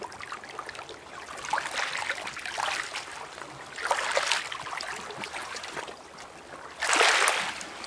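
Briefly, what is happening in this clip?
Gentle sea waves lapping at a pebble beach.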